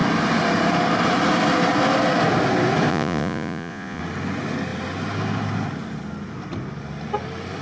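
Toyota Land Cruiser 80-series engine revving hard under load in soft sand, its pitch rising and then falling. It is loudest about two seconds in, then eases to a lower, steadier run, with one short click near the end.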